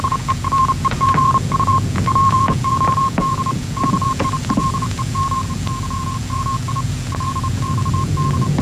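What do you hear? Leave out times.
Radio Morse code signal: a single high beep keyed on and off in short and long pulses, over a steady low hum and hiss.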